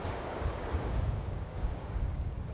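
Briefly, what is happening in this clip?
Wind blowing in gusts: a steady rushing noise with a low rumble that swells and falls.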